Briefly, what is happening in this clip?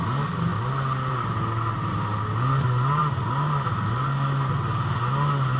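Jet ski engines running on the water at speed, the engine note rising and falling as the throttle changes, over a steady rush of water and wind.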